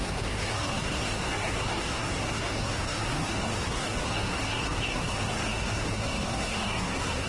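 Steady rushing of a waterfall, with a thin, steady high tone and a few short bird chirps about one and a half and four and a half seconds in.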